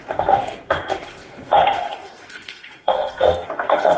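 Guacamole being stirred in a black stone molcajete: a utensil knocks and scrapes against the bowl in a string of irregular, sharp clicks, with a short pause about two and a half seconds in.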